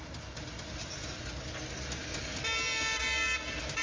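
Street traffic rumble, then a car horn sounds one steady note for about a second, starting about two and a half seconds in.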